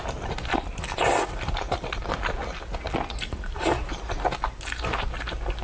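A person slurping noodles out of a spicy malatang broth in several long, noisy pulls, with wet chewing and smacking clicks in between.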